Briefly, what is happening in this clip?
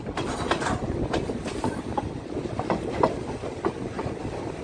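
Train running along the track, heard from on board.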